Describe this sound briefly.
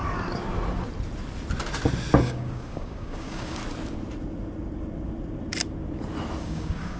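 Outdoor city street ambience with a steady low traffic hum.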